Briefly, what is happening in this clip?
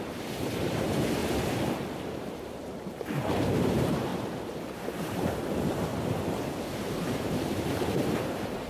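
Small waves breaking and washing up a sandy shore in shallow surf.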